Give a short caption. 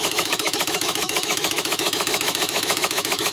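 Homemade two-cylinder compressed-air motor running fast on shop air.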